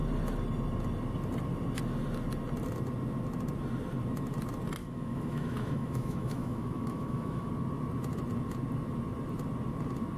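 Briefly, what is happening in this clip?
Steady mechanical whirring drone with a faint steady tone above it, and a few light clicks of a metal exhaust tube being handled against the engine.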